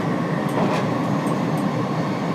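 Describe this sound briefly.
Stockholm metro C20 train running, heard from aboard: a steady rumble and hum from the car.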